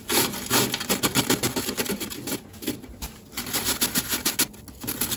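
Apple and quince being grated by hand on the coarse side of a stainless steel box grater: a quick run of repeated scraping strokes with a few short pauses.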